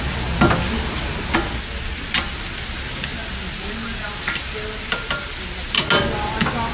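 Irregular metallic clicks and clinks of a steel screwdriver against the retaining screws and hub of a new brake rotor as the screws are set, some with a brief ring; the loudest pair comes about five and a half seconds in.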